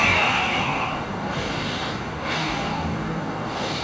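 A person taking forceful breaths, one long breath followed by several shorter ones, as in an air-gulping breathing exercise.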